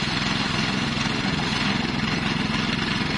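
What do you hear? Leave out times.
Small engine driving a portable rice thresher, running steadily and without a break as bundles of rice stalks are fed into its drum.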